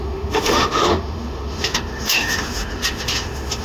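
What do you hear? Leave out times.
Clattering knocks and rattles of a thin metal baking pan being handled and taken down off a plywood target board.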